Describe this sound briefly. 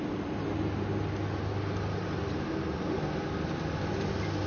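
Embraer E-Jet's twin CF34 turbofans whining loudly as it passes low overhead on final approach.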